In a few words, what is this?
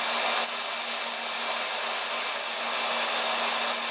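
CNC router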